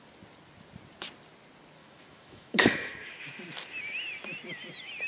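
Two puppies at rough play: a sudden loud yelp-like cry about two and a half seconds in, then a high, wavering squeal lasting about a second and a half, with a few sharp clicks near the end.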